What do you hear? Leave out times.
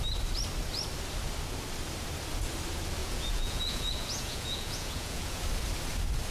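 Rural outdoor ambience: an uneven low rumble of wind on the microphone.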